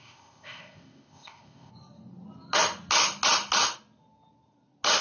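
Hammer striking a metal nail punch to sink a concrete nail deeper into a palochina pine board: four quick sharp strikes about three a second, a pause, then two more near the end.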